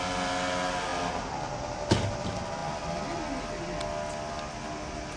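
Electric train's motors whining as it rolls slowly past the platform, the whine sinking a little in pitch as the train slows, with one sharp clack about two seconds in and a fainter steady hum after it.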